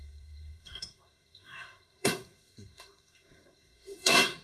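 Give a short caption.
Eating sounds at a meal: metal spoons and chopsticks clinking on bowls and soup being sipped.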